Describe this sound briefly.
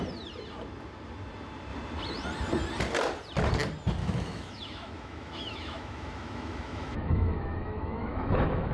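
Hydraulic humanoid robot (Boston Dynamics Atlas) landing jumps, handsprings and rolls: a series of heavy thuds of its feet and hands on the floor and blocks, some in quick clusters. Faint rising and falling whines sound between them.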